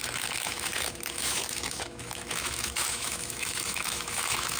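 Small clear plastic bags of diamond-painting drills crinkling as they are handled and gathered up, an irregular run of crackles.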